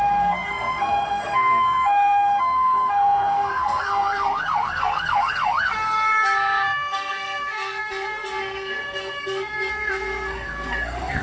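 Fire engine sirens from a passing column of fire trucks: a two-tone hi-lo siren, then a fast rising-and-falling yelp about three and a half to five and a half seconds in, then steady held tones, and quick rising sweeps near the end. A truck engine rumbles low near the end.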